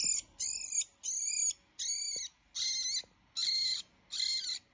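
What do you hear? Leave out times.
Rat squealing in distress while being constricted by a snake.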